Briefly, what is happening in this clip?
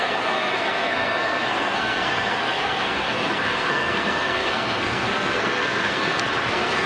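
O scale model freight train rolling past on three-rail track: a steady rumble of metal wheels on the rails, with a thin steady whine above it.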